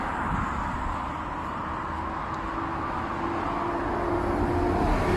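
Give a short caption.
Road traffic on the adjacent road.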